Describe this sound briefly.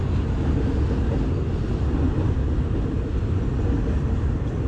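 Container freight train rolling steadily past, a continuous low rumble from the flatcars' wheels on the rails.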